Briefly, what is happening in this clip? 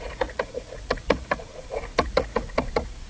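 Stylus tapping and scratching on a writing tablet as words are handwritten.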